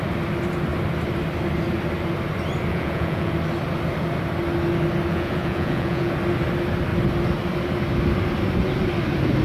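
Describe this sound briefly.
Jet airliner engines running at low power.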